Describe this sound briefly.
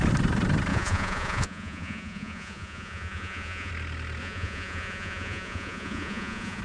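Land Rover Discovery's 200Tdi 2.5-litre four-cylinder turbodiesel running at low revs as the vehicle crawls along, its revs shifting slightly a couple of times.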